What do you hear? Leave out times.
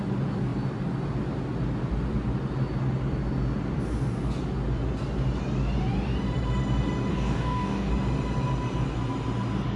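New York City Subway R142A train standing in the station with a steady low hum.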